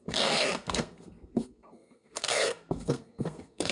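Handheld tape gun pulling clear packing tape off the roll across a cardboard box: three loud ripping screeches, each about half a second long, with short clicks and knocks between them.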